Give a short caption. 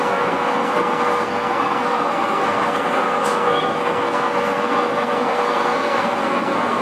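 E231-series electric commuter train running: a steady rolling noise with one constant hum held at the same pitch throughout, and a few faint ticks.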